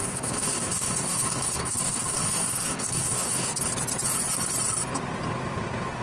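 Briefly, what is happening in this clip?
Wire whisk stirring dry flour in a stainless steel pot.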